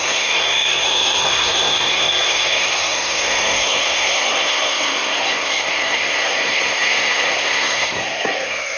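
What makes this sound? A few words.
circular saw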